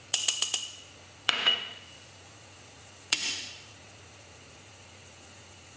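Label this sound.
knocks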